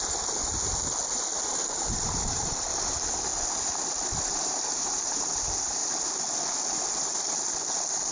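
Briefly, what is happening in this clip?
Floodwater gushing and running over muddy ground: a steady rushing noise.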